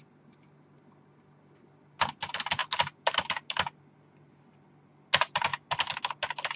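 Fast typing on a computer keyboard in two runs of quick key clicks, the first starting about two seconds in, the second after a short pause, near the end.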